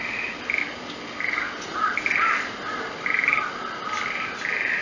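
Small animal calls repeating in about eight short, rasping bursts, unevenly spaced and high-pitched, over a faint steady high tone.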